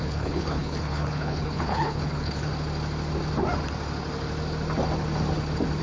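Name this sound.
garbage truck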